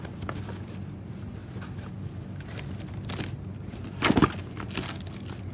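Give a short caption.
Plastic wrap being pulled from its box, crinkling and crackling.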